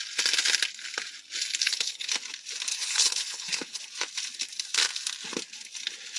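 Hands pulling apart and tearing tightly wound white packaging wrap: irregular crinkling and crackling.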